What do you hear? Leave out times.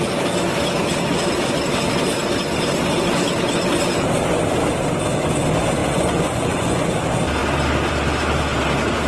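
Compact wheel loader's engine running as it drives, its pitch shifting up and down.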